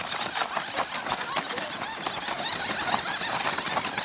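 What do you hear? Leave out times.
Toy RC monster truck driving over snow and grass: its small electric motor and gears whirring, with the wheels crunching and crackling.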